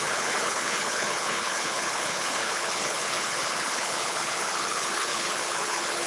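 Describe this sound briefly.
Kubota ER470 four-row combine harvester running, its engine and machinery giving a loud, even noise with a steady hum.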